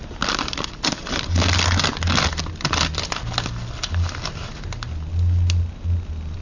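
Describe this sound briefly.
Plastic-foil chip bag crinkling and being torn open by hand.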